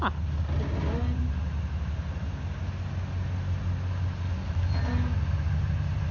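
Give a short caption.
Toyota Tundra's V8 with dual exhaust running at a low idle as the truck backs up slowly a few feet.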